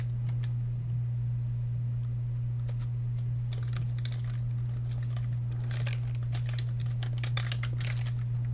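Computer keyboard typing in short flurries of key clicks: a few around four seconds in, then a longer run from about six to eight and a half seconds. A steady low hum runs underneath.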